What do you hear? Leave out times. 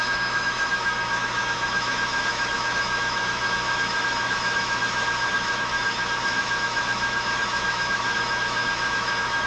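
Metal lathe running steadily while its tool takes a facing cut across a plate made from a scrap gear: an unchanging machine whine with several steady tones.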